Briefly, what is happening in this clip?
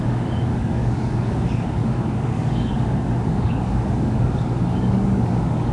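Steady low mechanical hum, like a running motor or traffic, with a few faint high chirps now and then.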